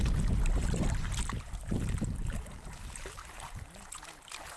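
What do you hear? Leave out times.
Choppy river water splashing and lapping close to the microphone, with wind rumbling on the microphone.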